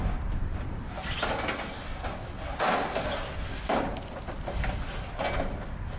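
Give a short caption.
Irregular knocks and clatters as a long sheet-metal gable trim piece is handled and pushed into place against the barn's roof edge.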